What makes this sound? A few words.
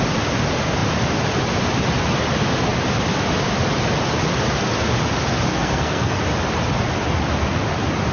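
waterfall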